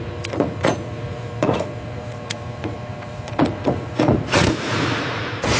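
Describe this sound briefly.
Sharp metallic clicks and clanks of hand-tool work on an aircraft fuselage, about a dozen at uneven intervals, some ringing briefly in a large hall, over a faint steady hum.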